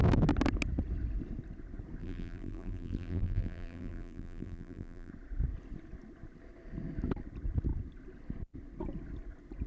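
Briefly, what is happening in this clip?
Muffled underwater water noise picked up by a camera held just below the surface: a low, uneven rumble and slosh.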